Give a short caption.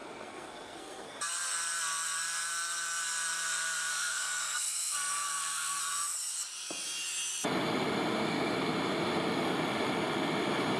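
A gas torch hissing with a steady flame at brass parts being brazed.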